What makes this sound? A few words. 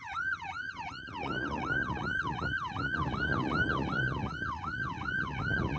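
police siren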